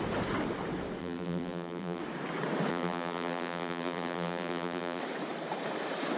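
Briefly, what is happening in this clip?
Small waves washing up over the sand at the water's edge and drawing back.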